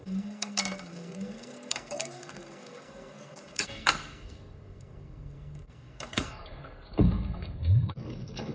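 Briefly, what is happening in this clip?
A sheet-metal amplifier cover being scrubbed with a brush in a ceramic washbasin, clanking and knocking against the basin several times.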